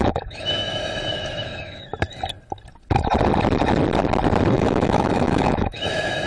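A swimmer's breathing heard underwater, two breath cycles: each a long loud rush of air followed by a softer, fading hollow tone and a brief pause.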